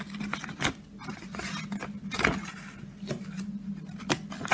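A folded sheet of graph paper being handled on a wooden tabletop as its two ends are brought together into a square prism: scattered light crinkles, creases and small taps of paper against the table.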